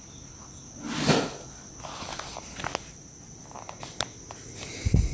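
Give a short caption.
A few sharp clicks and knocks from handling the drain stopper in a stainless steel sink.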